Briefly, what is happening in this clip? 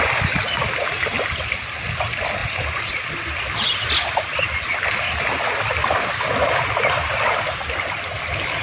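Steady outdoor rushing noise, with irregular low wind buffeting on the microphone.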